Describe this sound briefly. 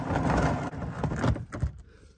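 Kayak being paddled: paddle splashes and water washing against the hull, uneven.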